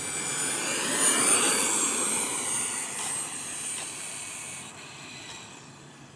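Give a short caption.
Traxxas Rustler RC truck with a brushless VXL motor accelerating on a speed run.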